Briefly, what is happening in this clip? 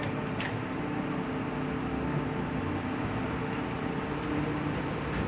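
MTR M-Train metro car running through a tunnel, heard from inside: a steady rumble of wheels on rail.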